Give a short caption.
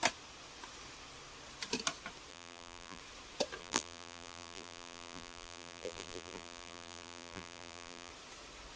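Plastic storage containers being handled, giving scattered sharp clicks and knocks.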